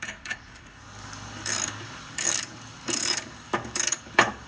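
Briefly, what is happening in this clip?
Ratchet wrench with a 17 mm socket clicking in about six short back-and-forth strokes, running a nut down onto a rubber dash mount.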